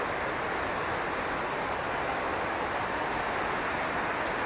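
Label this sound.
waterfall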